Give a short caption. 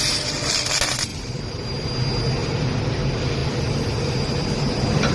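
Capacitor-discharge stud welder firing.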